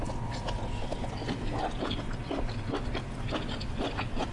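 Close-miked chewing of a mouthful of sautéed okra: irregular wet mouth clicks and smacks, a few every second.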